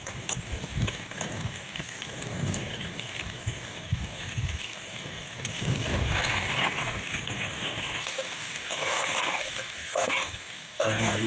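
Crabs being stirred into a sizzling red masala in a metal pan: a steady frying sizzle with scattered clicks and knocks as the shells and spoon hit the pan.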